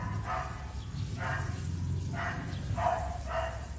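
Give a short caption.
A dog barking repeatedly, about eight short barks spaced irregularly over a steady low hum.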